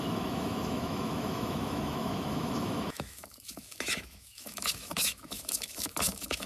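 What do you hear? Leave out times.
A Coleman propane camp stove burner running with a steady rushing noise.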